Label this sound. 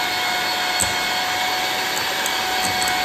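electric mixer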